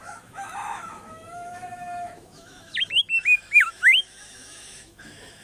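Caged songbird calling: a harsh note and a held buzzy call, then about two and a half seconds in five loud, quick whistles, each sliding down in pitch.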